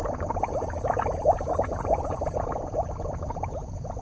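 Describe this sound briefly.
Water bubbling as gas bubbles form on electrodes in electrolysis.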